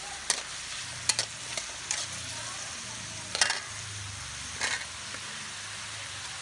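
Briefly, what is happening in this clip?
Beef, carrots and cauliflower sizzling in a steel wok while a metal spatula stir-fries them, scraping and clinking against the pan.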